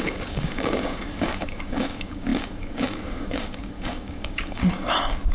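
A person chewing a mouthful of tortilla chip close to the microphone: a string of crisp, irregular crunches, a little louder near the end.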